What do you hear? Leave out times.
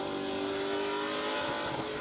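Holden VY SS Commodore V8 revving hard through a burnout, the pitch rising and falling as the rear tyres spin and squeal.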